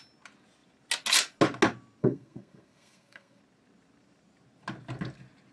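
Sharp metallic clicks and clacks of a Mossberg Maverick 88 12-gauge pump-action shotgun being handled: a single click just after the start, a run of clacks about a half to two seconds in, and another short run near the end.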